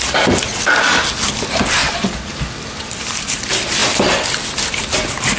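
Long kitchen knife sawing through a peppercorn-crusted prime rib roast on a wooden cutting board: a run of short scrapes, crackles and taps.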